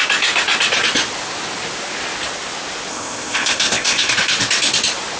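Nuts being spun by hand onto short threaded bolts set in a metal hinge plate: two runs of rapid metallic clicking at about nine clicks a second, the first about a second long at the start, the second about a second and a half long from about three and a half seconds in.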